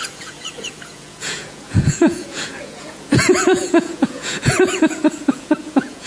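Laughter in quick repeated bursts, starting about one and a half seconds in and heaviest over the second half.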